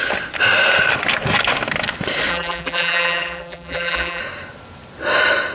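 A man breathing heavily through his mouth in slow, loud gasps, a few breaths a couple of seconds apart, exhausted and overheated in a cramped space.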